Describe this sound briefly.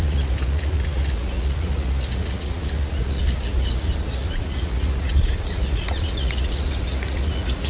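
Outdoor ambience.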